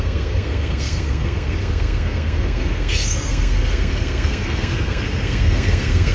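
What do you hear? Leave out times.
Freight cars of a mixed manifest train rolling past at speed: a steady heavy rumble of steel wheels on the rails.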